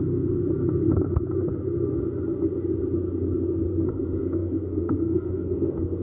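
Steady low rumble of a car driving, engine and tyre noise heard from inside the cabin, with a few faint clicks.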